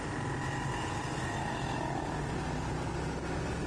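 Motorcycle engine running steadily while riding through street traffic, heard from on board, under a steady low rumble of wind and road noise.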